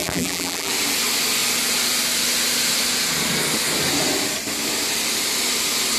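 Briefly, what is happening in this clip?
Carpet-cleaning extraction wand sucking air and water from the carpet.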